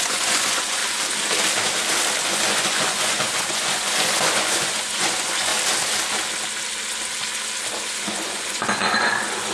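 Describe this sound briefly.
Beef strips and onions sizzling steadily as they brown in oil in a stainless steel pot over medium heat. A wooden spatula stirs them.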